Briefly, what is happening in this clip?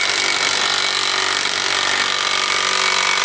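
Impact wrench on the seized 17 mm ball-joint pinch bolt of a Nissan Titan's steering knuckle: two short trigger blips.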